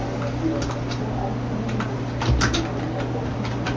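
Computer keyboard typing: irregular keystrokes, with a quick run of several keys about two and a half seconds in, over a steady low hum.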